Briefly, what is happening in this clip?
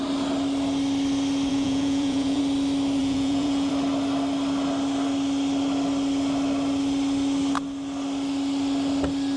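Vacuum cleaner run as a blower, its motor whining at a steady pitch while air rushes out of a hose with a paper cone nozzle, blowing rinse water off a wet car's body.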